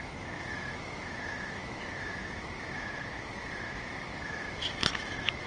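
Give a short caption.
Night insects calling: one keeps up a steady, unbroken high trill while a cricket just below it chirps in a regular pulsing rhythm.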